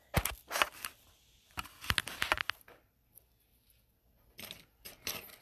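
Small sharp clicks and taps of beads and a plastic bead box being handled on a tabletop: a few single clicks, a quick cluster about two seconds in, a short lull, then softer clicking and rustling near the end.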